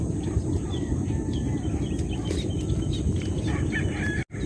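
Wind rumbling on the microphone, with scattered bird chirps and a steady high insect drone. The sound cuts out completely for a split second near the end.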